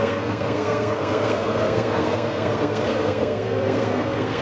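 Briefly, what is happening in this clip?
A field of Legends race cars running at racing speed, their four-cylinder Yamaha motorcycle engines blending into a steady, loud, overlapping drone of several engines at high revs.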